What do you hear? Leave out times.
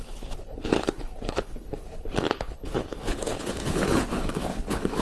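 Ice being crunched and chewed.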